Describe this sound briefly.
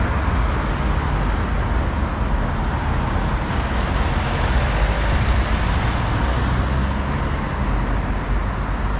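Urban road traffic, cars driving past steadily, mixed with a low wind rumble on the microphone of a moving scooter.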